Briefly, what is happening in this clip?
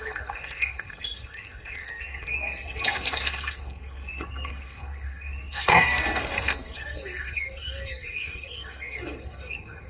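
Water poured from a plastic jug into a drinking glass and tipped into a metal bowl of milk.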